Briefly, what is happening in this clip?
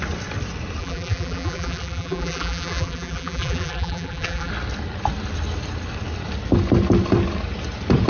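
A spatula stirring a thick frying curry in an enamelled cast-iron pot: soft scraping and occasional light knocks against the pot over a low, steady background noise.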